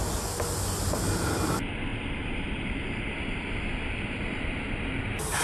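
Steady outdoor background hiss with a low hum, with two faint clicks about half a second in and a short scrape near the end.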